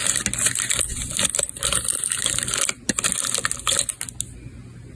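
Plastic candy wrappers crinkling and rustling in quick bursts as Airheads bars are pushed into a plastic container, stopping about four and a half seconds in.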